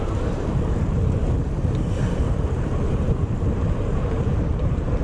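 Steady, low rumbling wind noise buffeting a bicycle-mounted camera's microphone while riding at speed, with the hiss of tyres on asphalt beneath it.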